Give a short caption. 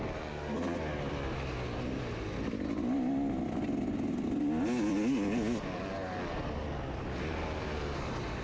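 Motocross bike engine heard from a camera mounted on the bike, revving hard and backing off over and over, its pitch rising and falling with each burst of throttle and gear change.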